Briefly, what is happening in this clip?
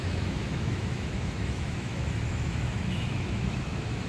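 Steady city street traffic noise: a continuous low rumble with hiss, and no single vehicle standing out.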